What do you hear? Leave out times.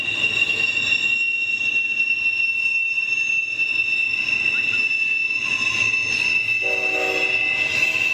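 Double-stack intermodal freight train rolling past, its wheels giving a steady high-pitched squeal over the rumble of the cars.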